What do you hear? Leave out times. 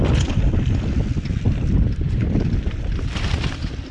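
Mountain bike riding fast down a rough dirt trail: steady wind rumble on the microphone, with short knocks and rattles from the bike and tyres over the bumps.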